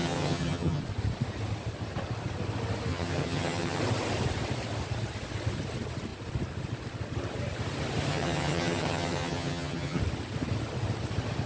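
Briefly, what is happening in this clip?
Sea waves washing in against the shore.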